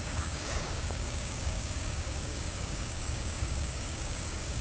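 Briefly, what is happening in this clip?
Steady background hiss with a low hum underneath, unchanging throughout, with no distinct mechanical events.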